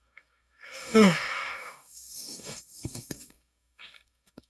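A man's voiced sigh about a second in, its pitch falling, followed by breathy exhaling. Near the end come a few short soft knocks.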